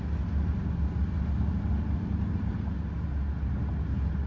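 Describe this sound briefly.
In-cabin exhaust rumble of a straight-piped 5.7-litre Hemi V8 (gutted cats, no resonators or mufflers) in a 2013 Chrysler 300C, running steadily while cruising.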